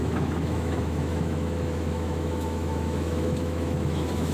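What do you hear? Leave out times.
Kobelco hydraulic excavator's diesel engine running steadily under working load, a constant deep hum with a higher whine that comes and goes as the machine works. A few sharp knocks or cracks sound over it as the arm clears undergrowth.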